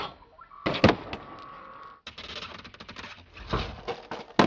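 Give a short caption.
Skateboard taildrops: the board's tail and wheels knocking on a ledge and on concrete steps, with sharp pops and landing slaps and wheels rolling on pavement between them. Several loud hits.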